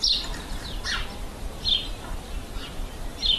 Sound effects > Animals
Subject : Sounds of birds (probably fighting/arguing?) Date YMD : 2025 04 27 15h Location : Gergueil France. Hardware : Zoom H5 stock XY capsule. Weather : Processing : Trimmed and Normalized in Audacity.